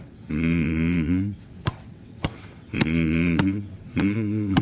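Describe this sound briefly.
A man humming a low, rhythmic 'mm-mm' chant in phrases while beating his fist against his chest.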